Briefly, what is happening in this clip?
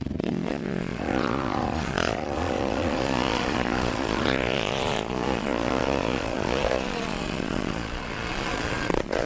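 Yamaha Raptor 700 sport quad's single-cylinder engine revving, its pitch rising and falling over and over with the throttle as it rides a dirt trail.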